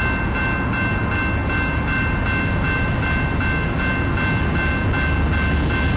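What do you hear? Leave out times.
Grade-crossing warning bell ringing in rapid, even strikes over a low rumble.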